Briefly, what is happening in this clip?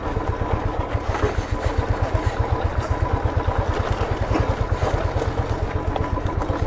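Royal Enfield Classic 350's air-cooled single-cylinder engine running at low revs with a steady, even beat as the motorcycle crawls over loose riverbed stones.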